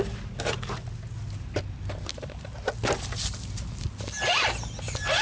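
Traxxas Stampede 4x4 RC truck's electric motor revving in short rising-and-falling bursts about four and a half seconds in, the wheels spinning in loose sand. Before that come a few scattered clicks and knocks, the loudest about three seconds in.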